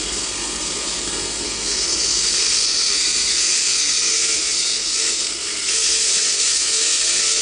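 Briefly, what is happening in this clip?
Metabo bench grinder running while a metal teaspoon is held against the grinding wheel to smooth its edge. The grinding hisses in long stretches.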